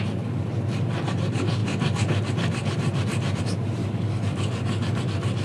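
A small machined aluminium part is rubbed by hand back and forth on a wet sheet of sandpaper laid flat, making a steady scratchy rasp of quick, even strokes. The strokes grind away the machining marks on the part.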